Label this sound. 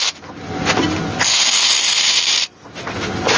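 welder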